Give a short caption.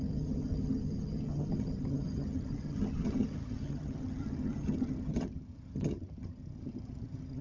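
Wind on the microphone and rumble of riding along a paved street, with a steady low hum through most of the stretch and a few sharp clicks and rattles.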